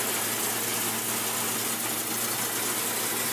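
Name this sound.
thresher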